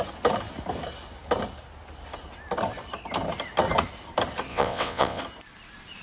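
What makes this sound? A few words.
pedal drive mechanism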